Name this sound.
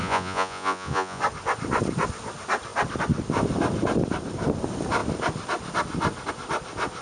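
bee smoker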